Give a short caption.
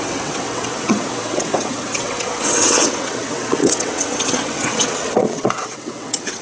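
Eating at the table: scattered clicks of chopsticks against bowls and dishes.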